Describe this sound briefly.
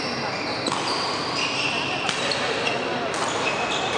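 A badminton rally in a large hall: sharp racket strikes on the shuttlecock and many short, high squeaks of shoes on the court, over a steady echoing background murmur.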